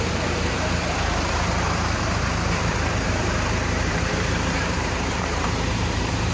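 A vehicle running steadily: an even low engine hum with a faint hiss over it.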